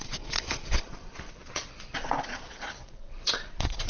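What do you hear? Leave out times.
Paper greeting cards and envelopes being handled: a string of short rustles, scrapes and crinkles, with rip-like tearing sounds.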